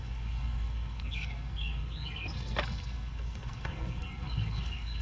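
Songbirds chirping in quick series of short calls, twice, over a steady low outdoor rumble, with a single sharp click about two and a half seconds in as a plastic bucket is handled.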